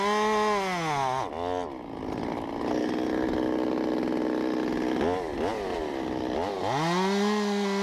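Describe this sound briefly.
Stihl MS 200T top-handle two-stroke chainsaw cutting into a cottonwood limb at full throttle, its pitch sagging and recovering as the chain bites.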